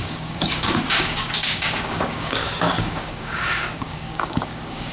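Scattered light clicks and taps of small tools and smartphone parts being handled on a work surface, the sharpest right at the start.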